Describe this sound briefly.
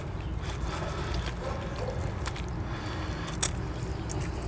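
Knife carving a roasted chicken on a wooden cutting board: faint squishing and cutting sounds.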